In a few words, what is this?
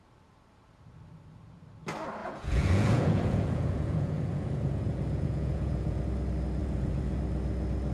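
car engine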